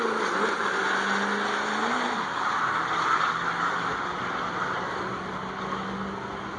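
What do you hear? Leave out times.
Diesel pickup truck accelerating hard at full throttle down a drag strip.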